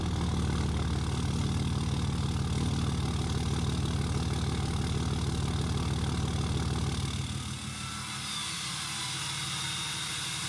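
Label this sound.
diesel engine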